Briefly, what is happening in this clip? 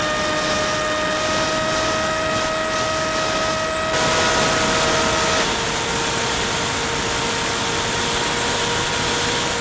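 FPV drone's electric motors and propellers heard from the onboard camera, a steady whine over rushing air noise.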